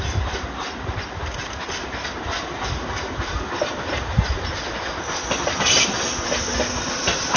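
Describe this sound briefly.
Tobu 350 series limited express electric train pulling away and passing, its wheels clacking over the rail joints and its motors humming with a slowly rising pitch.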